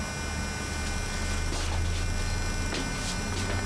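Low steady hum that swells slightly about halfway through, with a few faint clicks.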